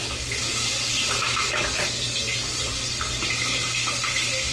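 Milkfish tail frying in hot oil: a steady sizzle with scattered pops and crackles, busiest about one to one and a half seconds in.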